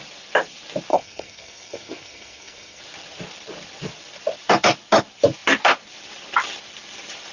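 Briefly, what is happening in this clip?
A spoon stirring in a frying pan, scraping and knocking against it in scattered taps.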